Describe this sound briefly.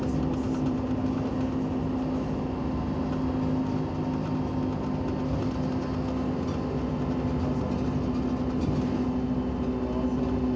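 Irisbus Citelis 18 articulated bus's Iveco Cursor 8 CNG straight-six engine and Voith automatic gearbox running.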